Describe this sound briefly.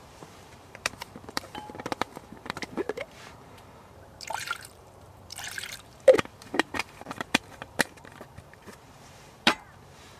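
Sea snail shells clicking and clattering against each other, an aluminium mess tin and a wooden slat table as they are handled with chopsticks.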